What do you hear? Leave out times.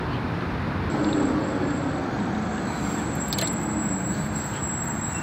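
Steady road traffic noise from cars on a nearby street.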